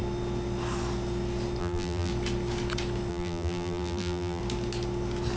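A steady low hum with scattered light clicks and scuffs of dogs' claws and paws on a tile floor as they play with a kitten.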